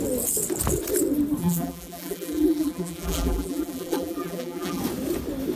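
Domestic pigeons cooing, several at once in a continuous low murmur, with a few sharp clicks and rustles, the loudest about a second in.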